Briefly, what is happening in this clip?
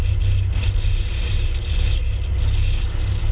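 Car driving steadily along an open road: a continuous deep rumble of road, wind and engine noise, heard from a camera mounted low on the outside front of the car, with a fluttering hiss over it.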